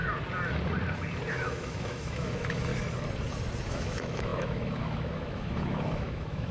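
Yak-52TW's nine-cylinder Vedeneyev M-14P radial engine droning steadily as the propeller plane flies past. A few sharp clicks near the end.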